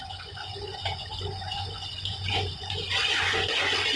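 A slotted metal spatula stirring thick tomato gravy in a kadai: wet squelching and scraping, faint at first and louder near the end.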